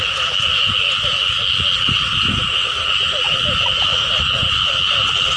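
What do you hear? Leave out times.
Steady night chorus of calling paddy-field frogs, with close low rustling as a caught frog is handled.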